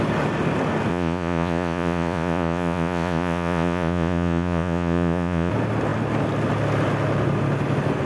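Engine of a moving road vehicle running steadily, with wind and road noise. The engine hum grows a little stronger about four seconds in.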